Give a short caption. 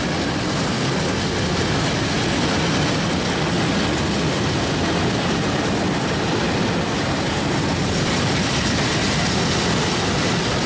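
Freight train of open high-sided wagons rolling past close by, a steady rumble of steel wheels on rail.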